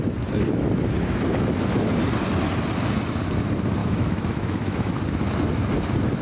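Wind buffeting the microphone over surf breaking on the beach at high tide: a steady, loud rumbling noise with no distinct events.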